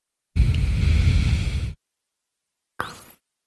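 A muffled rush of low rumbling noise on the microphone for about a second and a half, like breath or handling close to it, then a single short click near the end.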